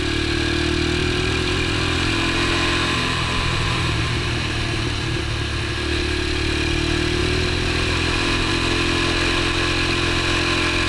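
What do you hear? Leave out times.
X19 super pocket bike's small engine running under way, heard from the rider's seat.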